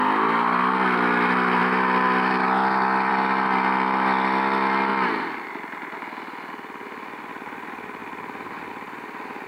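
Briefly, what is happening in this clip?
A four-stroke model airplane engine running on the ground.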